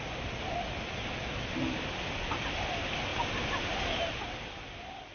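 Steady rushing outdoor noise with a few faint, short clucks from free-ranging chickens, the whole fading out near the end.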